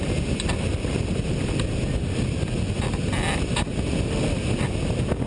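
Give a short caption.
Wind buffeting the microphone of a camera on a rigid-wing hang glider in flight. The airflow makes a loud, steady rush with a few brief stronger gusts.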